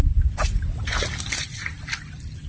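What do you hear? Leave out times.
Several short splashes and sloshes of shallow floodwater, over a steady low rumble.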